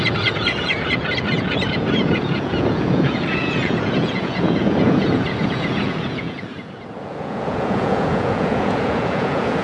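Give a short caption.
A flock of seabirds calling over one another in many short squawks above the rush of surf.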